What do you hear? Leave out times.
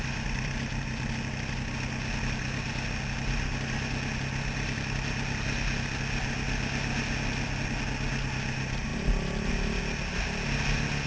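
Dirt bike's single-cylinder four-stroke engine, a 2003 Honda CRF450R, running at a steady pace along a trail.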